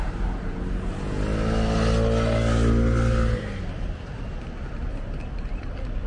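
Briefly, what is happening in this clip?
A motor vehicle passing close by on a city street.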